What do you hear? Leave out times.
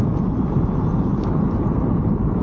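Steady rumble of bicycle tyres rolling over a rough paved park road, mixed with wind noise on the handlebar-mounted microphone.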